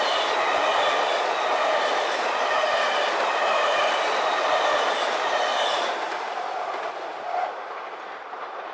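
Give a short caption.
NS double-deck InterCity electric train passing through at speed.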